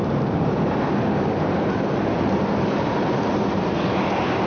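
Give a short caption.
Former Berlin U-Bahn D-type metro train coming in through the tunnel and running into an underground station platform. There is a steady rumble of wheels on rail.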